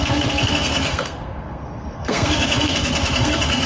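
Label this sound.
scooter starter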